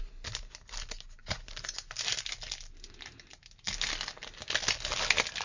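Foil wrapper of a trading-card pack crinkling as it is handled, a dense crackle that grows louder about three and a half seconds in.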